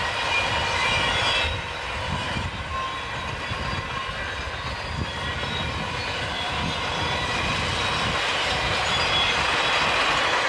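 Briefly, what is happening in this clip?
A train passing at close range.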